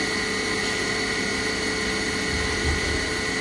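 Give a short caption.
Mikron VCE 750 vertical machining centre running a CNC program.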